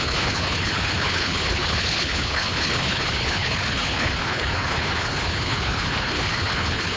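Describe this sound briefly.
Aerojet Rocketdyne RS-25 liquid-hydrogen rocket engine firing steadily during a hot-fire test, a continuous even rushing noise that holds one level throughout.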